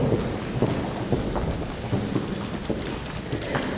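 Footsteps of several people in hard-soled shoes walking on a wooden stage floor, a scatter of irregular knocks, with one louder knock right at the start.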